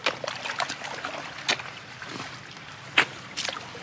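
A person wading waist-deep through pond water in chest waders: water sloshes around the legs, with several sharp splashes as each stride breaks the surface, the loudest about three seconds in.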